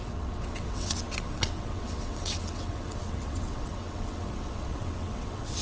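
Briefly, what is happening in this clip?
Magic: The Gathering cards being flipped through by hand, each card slid off the pile onto the next.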